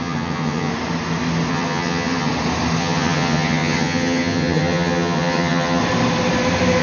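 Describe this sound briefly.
Northern Class 170 Turbostar diesel multiple unit pulling away.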